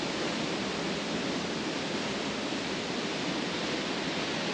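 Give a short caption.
Radovna river rushing through the narrow gorge: a loud, steady noise of white water over rocks.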